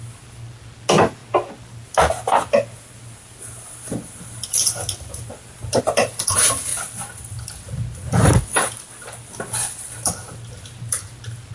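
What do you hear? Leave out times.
Irregular clicks, taps and short rustles, a few of them sharp and louder, with no steady rhythm.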